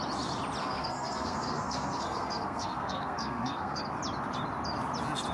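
A small bird calling with a long series of short, high chirps, about two or three a second, over a steady outdoor rush.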